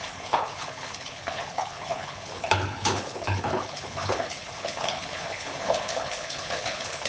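Sugar-glazed shredded pork (moo foi) sizzling and crackling in hot oil in a nonstick wok, being fried crisp. A wooden spatula stirs it, with a few knocks against the pan.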